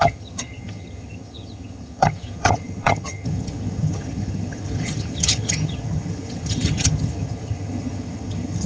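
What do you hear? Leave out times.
A cleaver knocking sharply against stone.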